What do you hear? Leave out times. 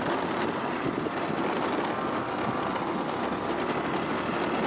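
Motor scooter's engine running under way on a rough dirt track, with steady wind noise on the microphone and crackly knocks from the bumpy ground.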